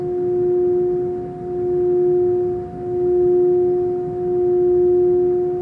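Metal singing bowl rubbed around its rim with a mallet, singing a sustained two-note tone that swells and fades slowly about every second and a half.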